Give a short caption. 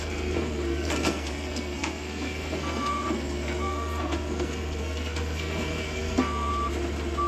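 Bobcat S450 skid-steer loader working in gravel: its diesel engine drones steadily while its reversing alarm beeps in short runs of two to four beeps as it backs and turns, with occasional sharp knocks.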